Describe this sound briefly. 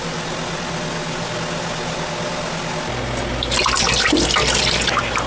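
Commercial kitchen sounds: liquid sloshing and pouring, with sharp clicks of metal utensils, over a steady machine hum.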